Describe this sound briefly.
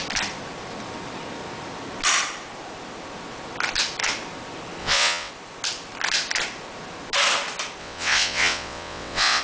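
BB gun pistol firing again and again.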